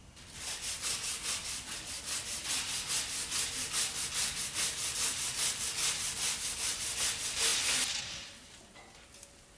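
Rapid, even scraping or rubbing strokes, about five a second, starting about half a second in and stopping at around eight seconds.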